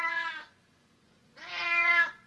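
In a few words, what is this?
cat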